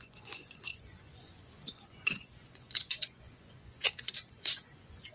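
Plastic Lego pieces clicking and clattering as they are handled, in irregular sharp clicks, with a dull knock near the end.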